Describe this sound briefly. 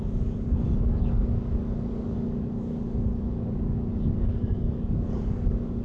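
A steady mechanical hum from an unseen motor.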